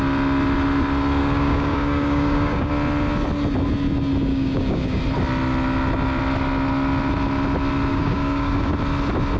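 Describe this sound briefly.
A car driving at a steady speed: a constant engine hum that drifts slightly up and down in pitch, over continuous road and wind noise.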